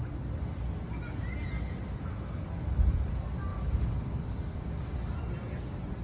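Wind rumbling on a phone's microphone in uneven gusts, strongest about three seconds in.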